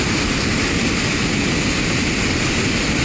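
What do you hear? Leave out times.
Fast-flowing shallow river rushing steadily over rocks: an even, unbroken noise of running water.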